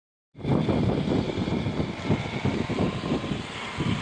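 Tata Sumo Gold's diesel engine running as the SUV drives close past. A loud, rough, low sound that starts suddenly about half a second in and surges unevenly.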